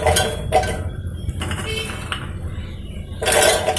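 Handfuls of soaked dried peas dropped into a stainless-steel mixer-grinder jar, clattering against the steel in a few separate bursts. The last burst, near the end, is the loudest.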